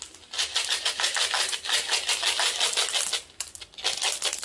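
Sugar-coated Smarties candies clattering out of their tube as it is shaken upside down, a rapid run of small hard clicks, about eight a second. After a short pause near the end comes a second, shorter run.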